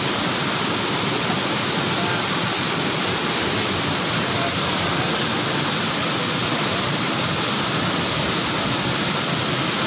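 Steady rushing of a nearby waterfall, an even, unbroken roar of falling water.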